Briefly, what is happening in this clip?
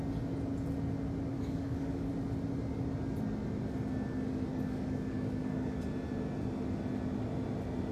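Airbus A330 cabin noise during the climb after takeoff: the steady loud rush of its turbofan engines and airflow, heard from a window seat over the wing.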